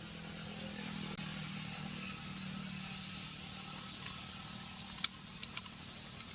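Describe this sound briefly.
Outdoor ambience.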